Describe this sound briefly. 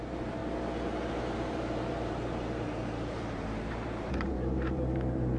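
Steady hiss with a low mechanical hum.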